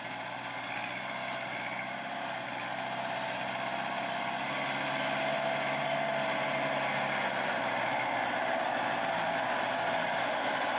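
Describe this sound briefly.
Kubota tractor's diesel engine running, getting steadily louder as the tractor drives closer while working a sugarcane grab loader.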